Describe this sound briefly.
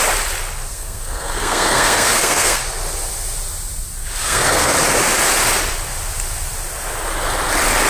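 Small, gentle waves washing up onto a sandy beach.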